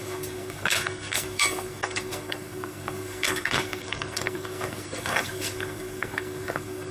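Buyounger A4 laminator running with a steady low hum as a laminating pouch is fed in and drawn through its rollers. Sharp plastic rustles and ticks come from the pouch being handled, the loudest about one and a half seconds in and near three and a half seconds in.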